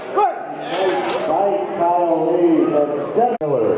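Several men shouting encouragement at a lifter straining through a heavy bench press, with long drawn-out yells. The sound cuts off abruptly near the end and gives way to quieter hall murmur.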